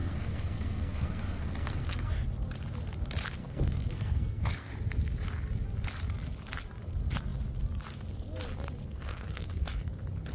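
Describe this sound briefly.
Car rolling slowly along a gravel road, a low rumble heard from inside the cabin.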